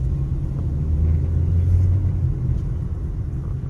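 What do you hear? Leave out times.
Car driving, heard from inside the cabin: a steady low engine and road rumble with a faint engine hum that drifts up and down.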